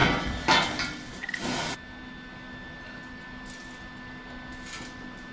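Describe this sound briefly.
Steel square tubing and a clamp being handled on a welded frame.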